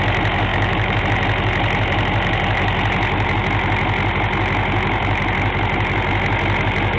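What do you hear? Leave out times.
GM 6.5-litre turbo diesel V8 idling steadily with an even, rapid diesel clatter, its injection timing set to the 8-degree spec.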